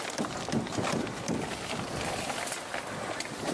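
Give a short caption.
Construction work on a concrete roof deck: a steady noisy background with frequent short knocks and scrapes of tools, rebar and wheelbarrow.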